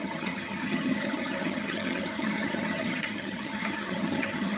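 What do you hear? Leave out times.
Steady noise of a stovetop pot of broth simmering over the burner, with a few light clicks.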